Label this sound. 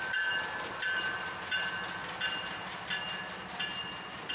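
bell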